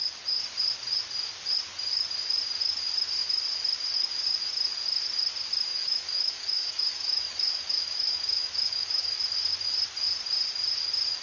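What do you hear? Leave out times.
Crickets chirping steadily in a continuous, rapid, high-pitched pulsing chorus.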